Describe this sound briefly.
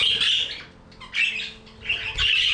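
A flock of budgerigars chattering in quick, overlapping bursts.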